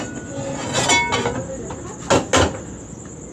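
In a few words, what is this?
frying pan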